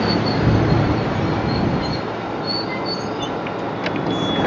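EP2D electric train cars rolling slowly past as the train brakes to a stop, a steady rumble of wheels on rail with several short, high-pitched squeals from the braking wheels and a longer squeal near the end.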